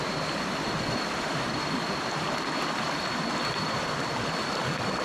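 Stream water running and rushing in a steady, even wash, with a thin, steady high-pitched tone over it throughout. A few faint ticks come in the second half.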